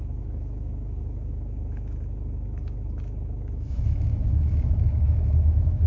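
Low, steady rumble of a car driving, heard from inside the cabin, growing louder about four seconds in, with a few faint ticks around the middle.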